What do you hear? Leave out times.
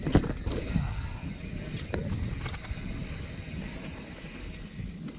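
Niner Jet carbon mountain bike rolling along a dirt singletrack: tyre rumble and wind on the camera microphone, with a few sharp knocks and rattles from the bike over bumps.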